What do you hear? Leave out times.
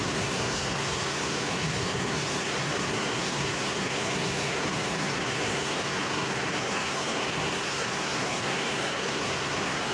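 Boeing 737-700 CFM56 jet engines running steadily: a constant loud rush and whine that holds the same pitch throughout.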